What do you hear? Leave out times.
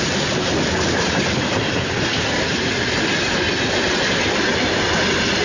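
Open freight wagons of a broad-gauge train rolling past close by.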